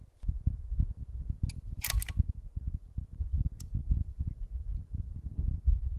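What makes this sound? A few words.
rifle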